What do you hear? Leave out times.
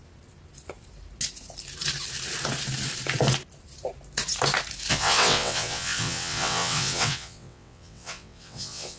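Dry, powdery blocks being crushed and crumbled by hand: crunching and crackling as they break, with loose powder sifting and rustling through the fingers. It comes in spells broken by a few quieter pauses.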